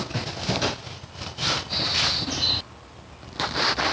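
Metal wheel hub bearing assembly being slid onto a splined axle shaft: light scraping and clicks of metal on metal, with a brief squeak about two seconds in and a sharper click near the end.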